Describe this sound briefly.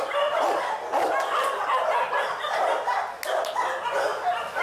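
Many dogs in a crowded shelter barking at once, a continuous din of overlapping barks with no pause.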